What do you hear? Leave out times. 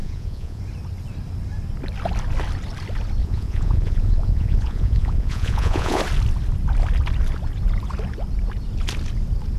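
Wind rumbling on the microphone, with a hooked carp splashing at the surface and a man wading in the shallows to land it in a net.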